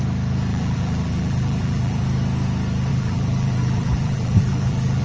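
A steady low machine hum with no change in level.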